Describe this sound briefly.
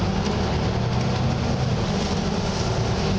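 Volvo B9TL double-decker bus under way, heard from inside the saloon.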